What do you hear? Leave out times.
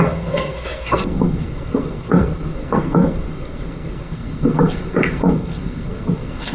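Silicone spatula stirring thick chocolate sauce in a saucepan, scraping and knocking against the pan's sides and bottom in irregular strokes, as the sauce heats to the boil.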